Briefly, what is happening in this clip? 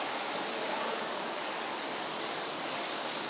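Dense artificial rain pouring from a ceiling grid of nozzles and splashing down, a steady, even rush of falling water.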